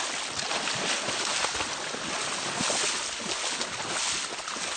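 Black Labrador retriever running through shallow water, its legs throwing up a quick, unbroken run of splashes.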